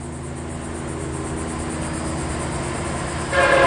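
A pair of EMD SD70M-2 diesel locomotives approaching, their two-stroke engines droning low and growing steadily louder. About three and a half seconds in, the locomotive horn starts sounding a loud chord for the grade crossing.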